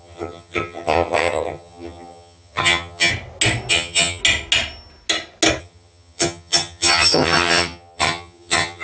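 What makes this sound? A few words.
hammer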